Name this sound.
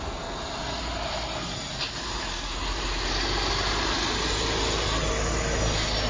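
truck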